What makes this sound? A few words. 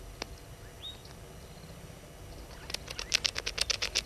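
animal call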